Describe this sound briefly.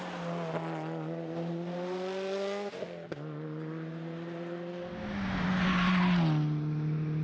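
Subaru WRX STI rally car's turbocharged flat-four engine driven hard, its pitch climbing under acceleration and dropping sharply at each gearchange, over several passes of the car. Loudest where the car goes by close.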